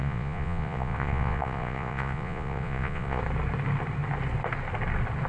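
Jeep engine running low, heard from inside the cabin, with scattered small crackles and clicks and one sharper click about four and a half seconds in.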